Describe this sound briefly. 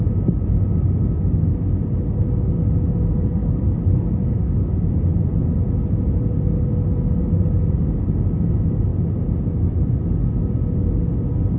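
Airbus A320 cabin noise at a window seat over the wing on approach: a steady, low rush of engine and airflow noise with a faint constant hum.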